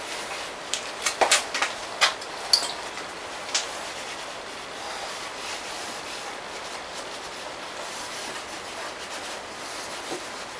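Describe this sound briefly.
Cloth rubbing over a car's plastic door trim, a faint steady wiping hiss.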